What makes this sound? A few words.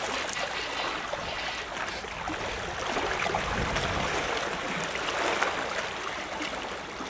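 waves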